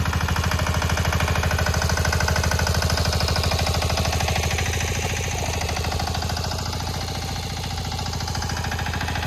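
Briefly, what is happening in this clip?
An engine running steadily with a low, even pulsing.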